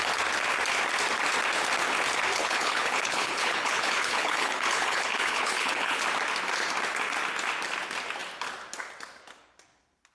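Applause, many quick claps at once, fading out and stopping about nine seconds in.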